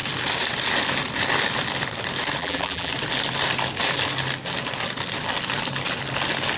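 Clear plastic bag crinkling and rustling without pause as hands work a figure's head out of it, a dense crackle of many small rustles.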